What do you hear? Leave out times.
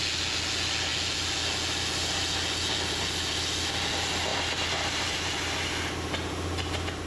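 Carbon arc gouging with an ArcAir torch: the carbon rod arcing on the steel of a Caterpillar excavator boom while a 70 psi air jet blows out the molten metal, a loud, continuous hissing crackle.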